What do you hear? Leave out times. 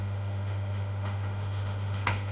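Chalk writing on a chalkboard.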